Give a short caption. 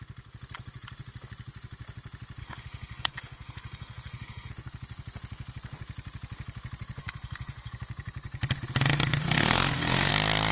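Off-road motorcycle engine idling with an even, rapid pulse and a few sharp clicks.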